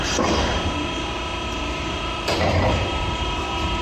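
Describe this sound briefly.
Several sudden metal clanks over a steady mechanical hum.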